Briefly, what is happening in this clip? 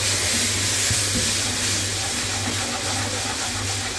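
A cornmeal, butter and water mixture sizzling in a nonstick frying pan while a wooden spoon stirs it continuously, with a steady soft hiss and faint scrapes of the spoon. The water has just gone in over the toasted cornmeal and is being stirred to keep it from going lumpy.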